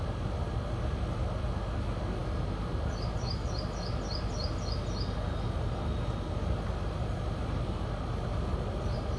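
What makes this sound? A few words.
outdoor ambience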